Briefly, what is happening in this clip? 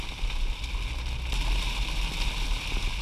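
4x4 driving on a flooded road in a heavy rainstorm: a steady low rumble of the vehicle under an even hiss of rain and water on the road and body.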